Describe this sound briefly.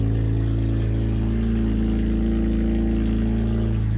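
Straight-piped 2008 Acura TL Type S 3.5-litre V6 idling after a cold start, heard at the tailpipes.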